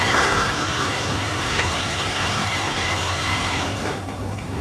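Tormek T-8 water-cooled sharpening machine running with a low steady hum and a hiss, turning quieter about four seconds in.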